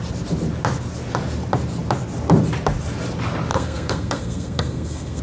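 Chalk writing on a blackboard: irregular sharp taps and short scrapes as letters are written, over a steady low hum.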